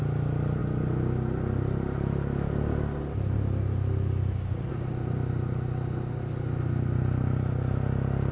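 Yamaha R15 V3 motorcycle's single-cylinder engine running steadily while riding. The level dips briefly about three and four and a half seconds in.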